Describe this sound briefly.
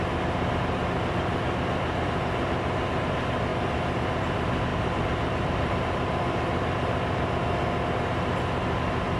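Ship's engine-room machinery running: a steady, loud drone with a couple of faint, steady whining tones that never change. The main diesel engine is stopped with its crankcase open, so the drone comes from the other machinery in the engine room.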